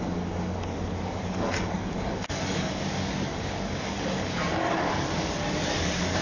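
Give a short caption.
Demolition excavator's diesel engine running steadily.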